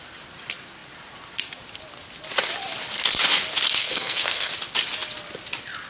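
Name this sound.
twigs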